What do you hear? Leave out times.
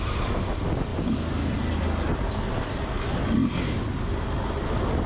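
Yamaha Lander 250's single-cylinder engine running steadily under way, with wind buffeting the microphone.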